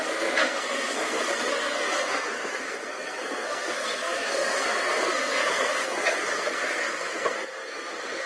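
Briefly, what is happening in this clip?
Caterpillar hydraulic excavators' diesel engines and hydraulics running under load while digging rock, a steady whirring noise.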